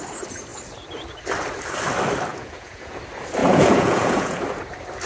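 Small sea waves washing against a stone breakwater in surges, the loudest a little after three and a half seconds in.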